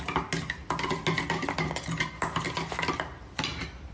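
Metal spoon stirring a wet oil-and-garlic marinade in a stainless steel mixing bowl: quick, uneven clinks and scrapes of spoon against the bowl, dying away near the end.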